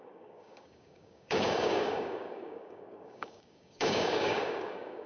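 Two rifle shots about two and a half seconds apart, each a sharp crack followed by a long rolling echo that dies away over a second or more. A faint click comes between them.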